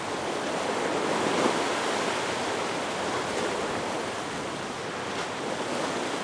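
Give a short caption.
Rough, wind-driven surf and chop washing and breaking, with wind gusting on the microphone and a few sharp knocks.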